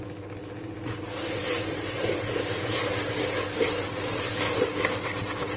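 Sesame seeds swishing and rattling against a plastic bowl as the bowl is swirled to coat onde-onde dough balls. The shaking starts about half a second in.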